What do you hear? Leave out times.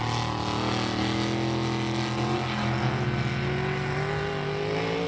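Mud-racing pickup truck engine running hard at full throttle.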